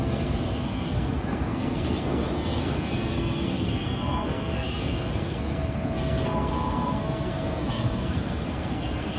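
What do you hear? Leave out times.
Steady rumble of city road traffic, with several short horn toots scattered through it.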